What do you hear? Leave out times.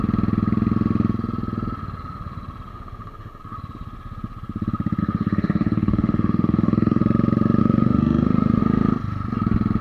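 Motorcycle engine running under way on a climbing mountain road.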